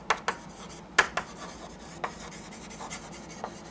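Chalk writing on a chalkboard: a faint scatter of short taps and scratchy strokes at uneven intervals as letters are written.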